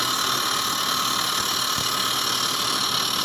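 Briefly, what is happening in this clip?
Ranger 700 crawler rock drill rig drilling into rock: a loud, steady mechanical din from the rig's engine and drill.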